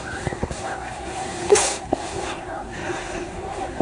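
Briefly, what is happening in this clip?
A young child's small vocal sounds and giggles close to the microphone.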